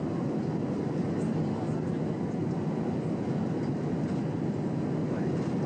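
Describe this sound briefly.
Steady cabin noise inside an Airbus A320 airliner on approach: the engines and the airflow past the fuselage make an even, unbroken rumble.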